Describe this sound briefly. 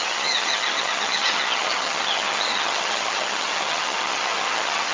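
Greater racket-tailed drongo calling.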